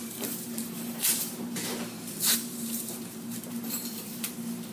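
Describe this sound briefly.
White athletic tape being pulled off the roll and torn into strips while taping a toe.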